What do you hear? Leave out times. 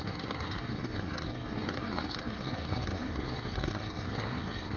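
A Yamaha Star Stryker's V-twin motorcycle engine idling steadily, with an even hiss over it.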